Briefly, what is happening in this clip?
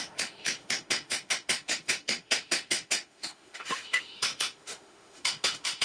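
Hand hammer blows on a steel drift driven through the eye of a hot steel hammer head resting on a steel bolster block.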